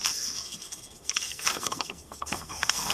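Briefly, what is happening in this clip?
Sheets of paper drawings rustling and crackling as they are handled and leafed through, in irregular short swishes.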